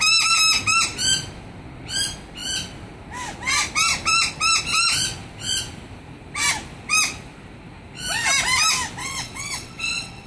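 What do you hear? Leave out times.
A group of noisy miners giving their harsh alarm calls in fast repeated bouts, mobbing because a snake is near.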